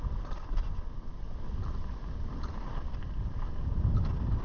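Wind buffeting the microphone of a camera on a moving mountain bike, a heavy low rumble, with scattered clicks and rattles from the bike running over the dirt trail. The rumble swells near the end.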